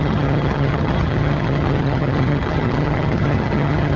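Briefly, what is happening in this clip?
Honda Bros motorcycle's single-cylinder engine running steadily while cruising on a paved road, mixed with heavy wind noise on the handlebar-mounted microphone.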